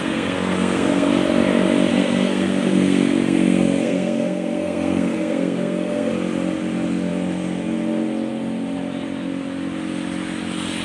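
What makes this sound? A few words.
engine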